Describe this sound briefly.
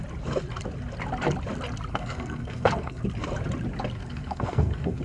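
Water lapping and slapping against the hull of a small fishing boat at anchor, with scattered knocks and clicks aboard and a low rumble of wind on the microphone.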